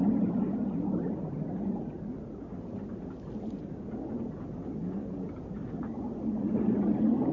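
Underwater rumble of a scuba diver's exhaled bubbles, swelling at the start and again about six seconds in, like two breaths out.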